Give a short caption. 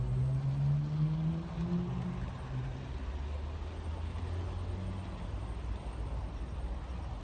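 Bachmann OO gauge model diesel locomotive running past with its coaches on garden railway track.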